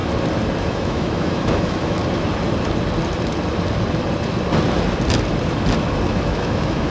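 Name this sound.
jet airliner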